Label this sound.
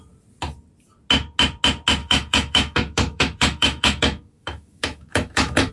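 hammer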